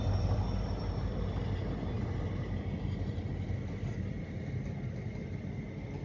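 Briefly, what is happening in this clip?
Indian Railways diesel-hauled passenger train passing: a steady rumble of the locomotive and the coaches' wheels on the rails.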